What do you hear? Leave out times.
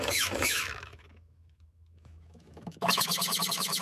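Wet/dry shop vacuum running, its nozzle sucking leftover defrost water and debris from the freezer's drain pan under the evaporator coil. The sound drops out briefly a few times.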